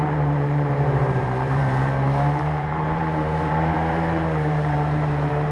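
Outboard motor with a water-jet drive pushing an inflatable boat upstream through shallows, running hard. Its pitch drops about one and a half seconds in, then rises again a second later, with another change near the end.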